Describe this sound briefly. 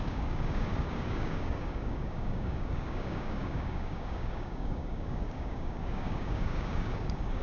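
Steady, loud rush of wind buffeting the camera microphone on a paraglider in flight, swelling and easing slightly in gusts.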